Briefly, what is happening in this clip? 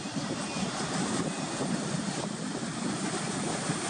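Freight cars of a manifest train rolling past: steel wheels running on the rails with a continuous rumble and repeated clatter.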